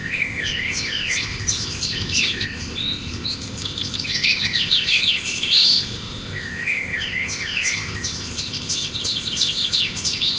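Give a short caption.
Birds chirping and trilling in rapid high runs over a steady low hum.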